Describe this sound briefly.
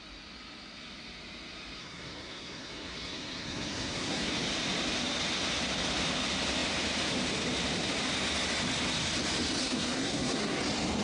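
Freight trains passing close by on the line.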